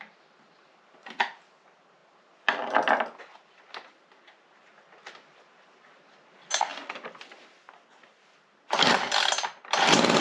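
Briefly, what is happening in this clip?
A few scattered clicks and knocks from handling the Stanley petrol chainsaw.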